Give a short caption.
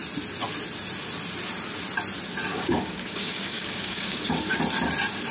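Apple fritters frying in oil in a pan.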